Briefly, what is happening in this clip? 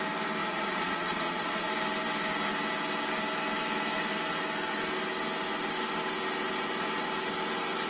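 A boat's engine running steadily under way: a constant drone with several steady tones and no breaks.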